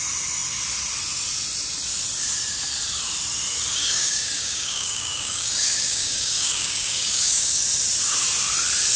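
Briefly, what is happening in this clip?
Mixed a cappella choir making breathy hissing sounds with high sliding pitch glides above them. It grows gradually louder.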